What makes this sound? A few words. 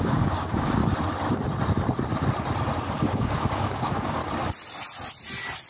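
air blow gun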